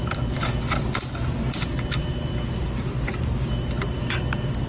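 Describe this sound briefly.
Small metallic clicks, clinks and light rattles of tools, screws and wires being handled while a fryer contactor is wired in, with a few sharper knocks. Under them runs a steady low hum and a faint high beep repeating on and off.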